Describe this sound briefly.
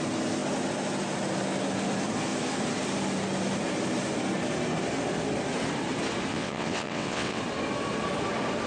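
Electric commuter train pulling away from the platform.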